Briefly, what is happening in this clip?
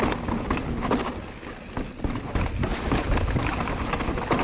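Mountain bike descending a rough trail of dirt and stone slabs: tyres rolling and the bike rattling, with a constant rumble and many sharp knocks.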